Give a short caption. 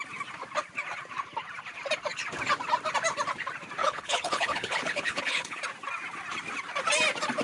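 A large flock of white broiler chickens clucking and chattering continuously, many calls overlapping, with a few brief knocks.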